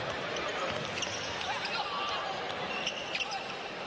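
Basketball being dribbled on a hardwood court over a steady arena crowd murmur, with short high sneaker squeaks about three seconds in.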